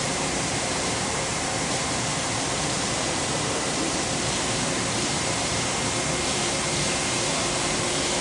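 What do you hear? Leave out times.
Steady mechanical hum and whir of a Komo VR510 Fusion 5-axis CNC router running, with a faint steady tone over it.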